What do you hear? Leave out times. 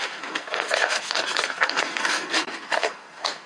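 Irregular clicks, taps and short rustling scrapes of small parts handled by hand: a wheel and white plastic wheel pant being fitted against a model plane's fuselage.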